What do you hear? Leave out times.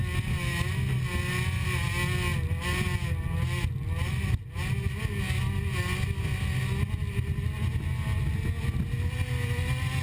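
Folkrace car's engine heard from inside the cabin, running hard at racing pace, its pitch rising and falling with throttle and gear changes and dropping briefly a few times.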